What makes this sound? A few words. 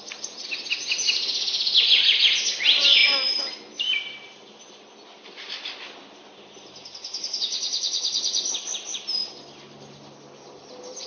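bird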